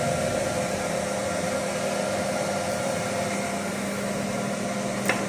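Steady fan and electrical hum of a laser marking machine's cooling and power unit, with a single sharp click a little past five seconds in.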